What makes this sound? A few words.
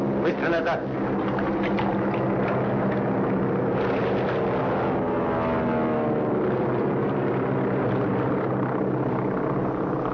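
aircraft engine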